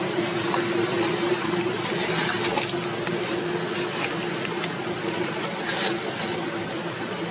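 Insects buzzing in one steady high-pitched tone, over a low steady hum, with a few faint short ticks.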